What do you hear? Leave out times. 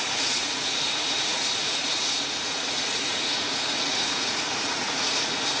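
AH-64D Apache helicopters' twin turboshaft engines running steadily at ground idle, a loud even rush with a high turbine whine held on one pitch.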